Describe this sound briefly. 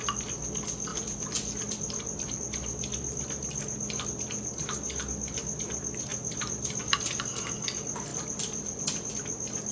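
Wooden spoon scooping guacamole out of a mortar bowl and dabbing it onto tacos: scattered soft clicks and taps.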